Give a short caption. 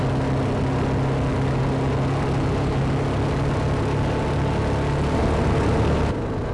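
ATV engine running steadily as the quad is ridden along a gravel trail.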